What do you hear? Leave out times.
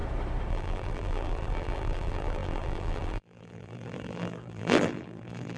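A Toyota Fortuner's engine heard from inside the cabin while driving.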